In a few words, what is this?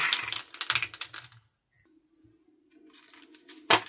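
beads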